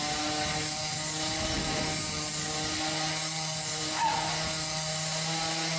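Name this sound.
RC car engine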